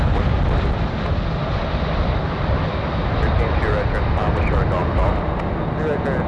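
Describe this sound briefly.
Jet airliner engines running loudly.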